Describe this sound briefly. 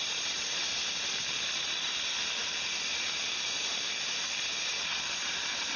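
Dry-ice blasting gun spraying with a loud, steady hiss of compressed air, blasting weld spatter off a welding-station fixture.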